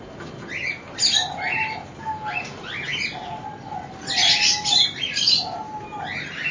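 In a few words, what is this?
parrots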